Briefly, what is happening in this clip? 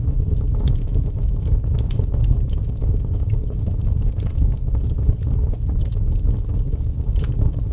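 Wood fire burning: a steady low rumble of flames with frequent sharp crackles and pops from the burning wood.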